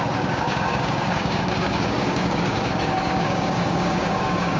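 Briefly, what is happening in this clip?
Engine-driven coconut husk grinding machine running steadily while shredding coconut husk into fibre and dust.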